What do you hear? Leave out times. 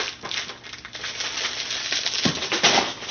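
Foil snack packaging for potato chips crinkling and crackling as it is handled and unwrapped.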